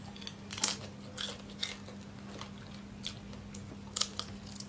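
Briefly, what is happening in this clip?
Close-up crunching and chewing of chilli-cooked rhinoceros beetles, with irregular sharp cracks of the beetles' shells.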